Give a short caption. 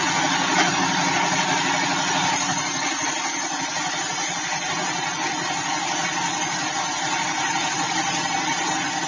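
Sawmill band saw running steadily while it cuts a log of bengkirai, a very hard tropical hardwood, on a rail carriage.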